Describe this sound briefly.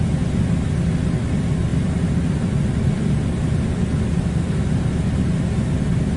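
Air conditioner running: a steady low rumbling whir with a faint hiss above it, unchanging throughout.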